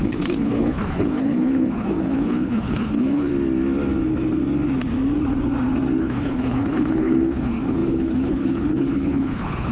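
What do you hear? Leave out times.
Racing engine running hard, its pitch rising and falling again and again as it accelerates and backs off.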